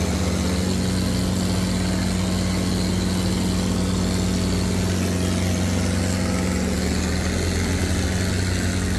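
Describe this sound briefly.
Tractor diesel engine running steadily.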